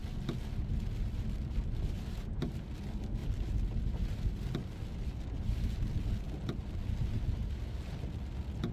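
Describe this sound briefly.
Heavy rain falling on a car as it drives, with many sharp individual drop ticks over a steady low rumble of the car on the road.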